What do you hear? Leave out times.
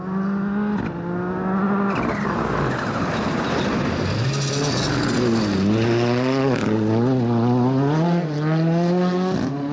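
Rally car engine driven hard on a dirt stage, its revs climbing and dropping over and over through gear changes, with brief lifts off the throttle.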